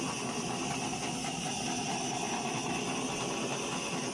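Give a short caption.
Steady hiss of a handheld butane torch being passed over wet acrylic pour paint to burst the surface bubbles.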